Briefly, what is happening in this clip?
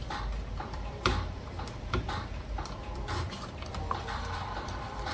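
Acer E5-572G laptop motherboard being worked loose from its plastic base chassis: scattered small clicks and taps of circuit board against plastic, a few louder ones, over a steady low hum.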